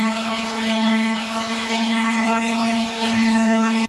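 Handheld electric sander running at a steady speed, with its pad against a fibreglass boat hull, sanding the gel coat ahead of painting. It gives a loud, constant-pitched whine with a hiss of sanding over it.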